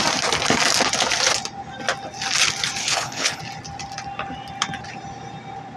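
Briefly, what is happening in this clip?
Plastic MRE packaging crinkling and rustling as the meal bag is opened and its packets shaken out and handled, with scattered light clicks and taps.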